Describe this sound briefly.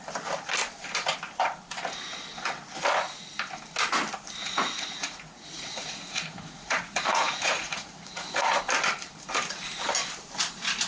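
Small metallic clicks, taps and rattles of hands working at a bicycle's rear hub while the gear shift is reconnected.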